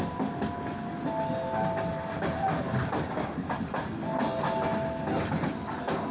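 Electric commuter train running on its rails, with a low rumble and irregular clacks of the wheels over rail joints.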